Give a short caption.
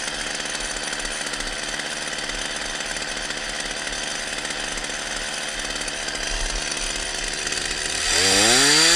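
Two-stroke chainsaw idling.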